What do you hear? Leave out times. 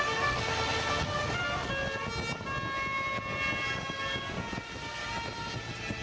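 Car horns honking again and again, several at different pitches and often overlapping, over the running engines and road noise of a line of classic cars.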